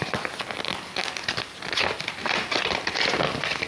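A folded paper leaflet crinkling as it is handled, in quick irregular small crackles.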